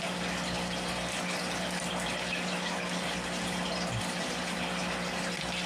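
Steady faint trickle of running water over a low hum, with a few faint taps of a fillet knife on a plastic cutting board as a snapper is filleted.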